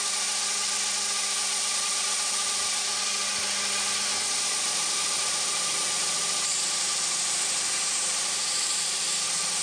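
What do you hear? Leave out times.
Belt grinder running steadily with a steel knife blade pressed against its abrasive belt at the contact wheel: an even grinding hiss over the machine's steady hum.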